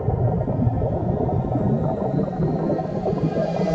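Muffled underwater noise of bubbles and moving water picked up by a camera held under the surface, with a faint rising whine toward the end; it cuts off suddenly.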